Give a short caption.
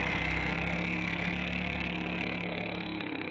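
Small quad bike (ATV) engine running loudly as it is ridden, its revs rising and falling again and again as the throttle is opened and eased.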